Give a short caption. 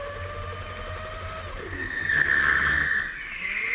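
Go-kart engine revving steadily higher as the kart accelerates down a straight.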